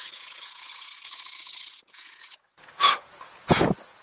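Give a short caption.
Sandpaper rubbing by hand inside the bore of a boat's P-bracket, smoothing it for a new cutlass bearing.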